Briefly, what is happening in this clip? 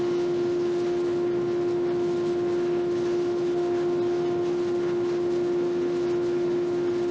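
Electric router motor running steadily at speed: a steady high hum over an even rushing noise.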